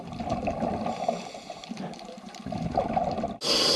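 Water gurgling and bubbling, uneven and noisy, broken by a brief dropout and then a louder hiss near the end.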